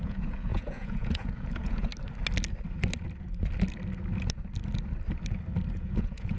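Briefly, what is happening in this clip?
Mountain bike riding down a snow-covered trail, heard from a camera mounted on the bike: a loud, steady low rumble with frequent clicks and knocks as the bike rattles over the bumpy ground.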